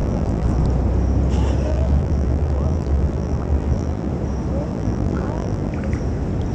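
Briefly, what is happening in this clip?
Water sloshing and lapping around a swimmer moving slowly through a shallow creek, over a steady low rumble of water and wind on the camera microphone at the waterline.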